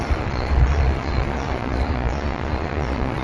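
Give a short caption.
Small birds chirping repeatedly in woodland, short high calls over a steady rushing background noise with a low rumble.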